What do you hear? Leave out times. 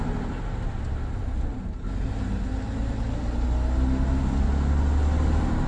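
Leyland Titan PD3 double-decker bus's diesel engine heard from inside the saloon as the bus drives.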